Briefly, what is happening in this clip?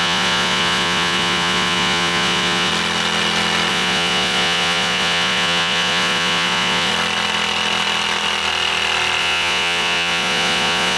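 Electric jigsaw running steadily while cutting through an oak board, a constant high whine over the motor hum and the rasp of the blade.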